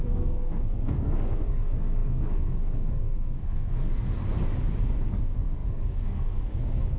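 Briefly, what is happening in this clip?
Toyota GR Supra heard from inside the cabin under hard track driving. The engine note rises several times as the car accelerates, dropping back at each shift, over a heavy low rumble of road and wind noise.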